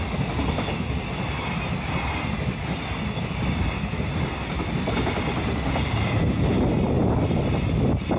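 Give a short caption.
A level-crossing alarm dings faintly.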